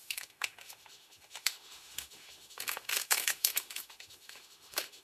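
Plastic Skittles candy bag crinkling as hands rummage in it: scattered sharp crackles, thickest about two and a half to three and a half seconds in.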